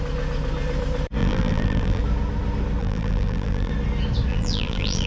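A vehicle engine idling steadily, with a few quick high bird chirps about four and a half seconds in.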